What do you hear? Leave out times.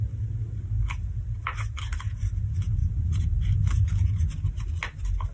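Sheet of paper being folded and creased by hand into an inside reverse fold: faint crinkling with scattered small ticks.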